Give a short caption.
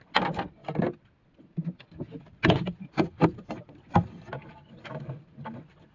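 Irregular wooden knocks and bumps aboard a small wooden outrigger canoe, with water against the hull.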